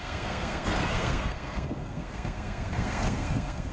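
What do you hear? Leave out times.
Vintage NZR Standard railcar RM31 running past at close range.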